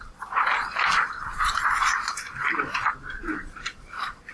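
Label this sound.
paper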